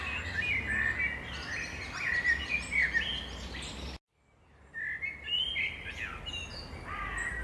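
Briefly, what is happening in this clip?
Birds chirping over a low rumble.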